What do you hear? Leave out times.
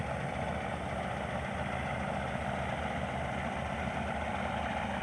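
Ship's engine running steadily: an even, unbroken low drone.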